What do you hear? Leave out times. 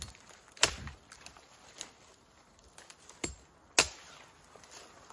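Dead conifer branches being cracked and chopped off a tree.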